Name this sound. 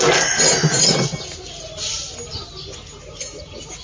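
metal parts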